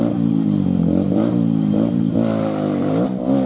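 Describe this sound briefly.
Trail motorcycle engine revved hard again and again.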